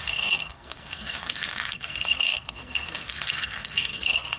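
Peanuts pressed and rubbed by hand in a ceramic plate: the nuts click and scrape against the china in irregular bursts, with a light clinking ring from the plate.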